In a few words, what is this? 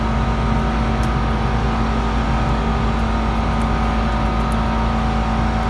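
hand tools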